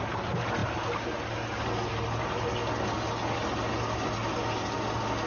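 Steady trickle and splash of water from a bass boat's open livewell, with a low hum running under it, typical of the livewell pump. A thump right at the start and two light knocks about half a second in, as fish are handled in the well.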